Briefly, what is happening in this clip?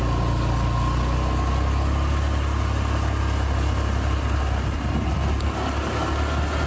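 Motorcycle running at riding speed, a steady low engine rumble mixed with rushing wind on the microphone.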